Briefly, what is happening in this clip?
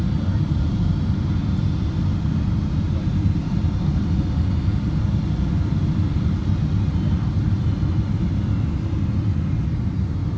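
Steady rumble of engine and airflow noise inside the passenger cabin of a Boeing 777-200 airliner on approach.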